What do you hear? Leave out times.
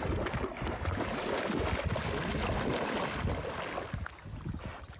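Golden retriever splashing through shallow seawater among rocks, its legs churning the water.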